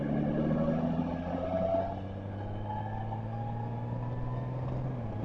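Honda Gold Wing's flat-six engine running at a steady cruise, with road and wind noise.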